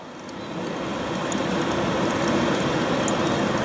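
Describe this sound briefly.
Freshly lit charcoal fire burning in a brick pit, with sparse faint crackles over a steady rushing noise.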